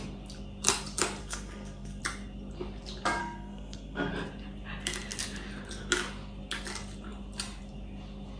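Close-up eating sounds: irregular crisp clicks and crunches of chewing and of picking meat from cooked blue crab shell with the fingers.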